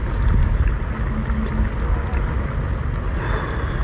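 Steady low rumble of wind buffeting the microphone, with a few faint clicks as shellfish shells are handled and pried open.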